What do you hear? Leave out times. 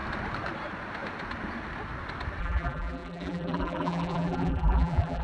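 A 10¼-inch gauge miniature steam locomotive, a model of an LB&SCR Terrier 0-6-0 tank engine, running with its train of riding cars, its wheels rumbling over the track.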